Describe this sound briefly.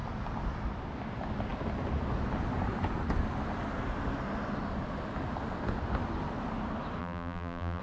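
City street traffic noise, a steady hum of road vehicles.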